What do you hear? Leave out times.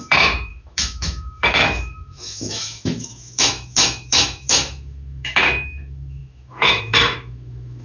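Hand hammer striking a hot steel bar on an anvil, each blow with a short metallic ring.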